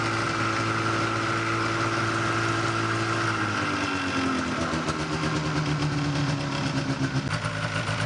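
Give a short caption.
Yamaha snowmobile two-stroke engine running on the bench, revved up and down several times.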